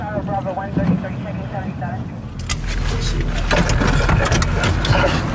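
Inside a police car: the engine runs low beneath faint, muffled voices. A little before two and a half seconds in, a louder rush of outside noise comes in, with a few sharp clicks and knocks like a car door and handling.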